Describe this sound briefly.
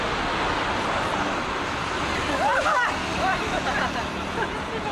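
Busy outdoor street ambience.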